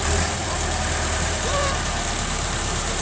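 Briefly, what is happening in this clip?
Massey Ferguson 385 tractor's diesel engine running steadily while it works the hydraulic tipper to raise a loaded trolley bed.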